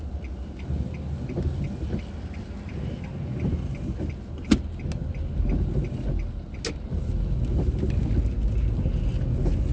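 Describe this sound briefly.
Car driving on city roads, heard from inside the cabin: a steady low rumble of engine and tyres.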